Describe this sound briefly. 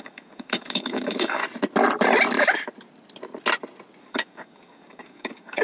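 Long hand screwdriver driving small screws through a 3D-printed plastic plate into a small motor: irregular metal clicks and short scraping rasps as the screws turn, with light knocks of the plate on a wooden worktop.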